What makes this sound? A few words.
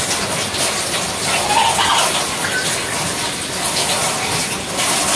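water tap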